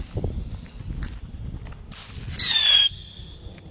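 Whistling Moon Traveler bottle rocket with report going off: a short, loud whistle about two and a half seconds in as it flies, then one sharp bang from the report near the end.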